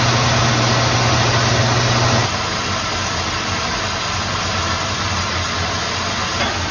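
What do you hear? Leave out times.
A steady low mechanical hum with a noise haze, heard over a wok of noodles simmering on a gas stove.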